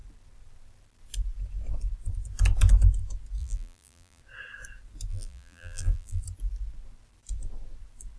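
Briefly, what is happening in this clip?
Typing on a computer keyboard: irregular clusters of key clicks with short pauses between them.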